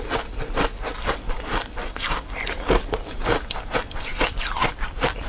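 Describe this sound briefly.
Teeth biting and crunching through frozen ice, with dense, irregular crunches throughout.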